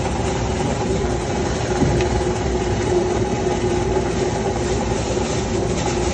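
Desktop banknote counting machine running a stack of bills through, a steady mechanical whir.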